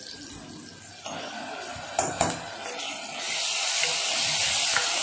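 Onions and ginger-garlic paste frying in hot oil in a pressure cooker: a soft sizzle that swells into a loud, steady sizzle about three seconds in as the paste is stirred through, with a few knocks of a metal spoon against the pot around one and a half seconds in.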